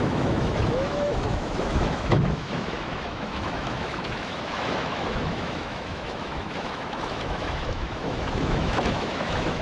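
Water rushing and splashing along the hull and outrigger float of a one-person outrigger canoe moving at speed, with wind buffeting the microphone. A single sharp knock about two seconds in.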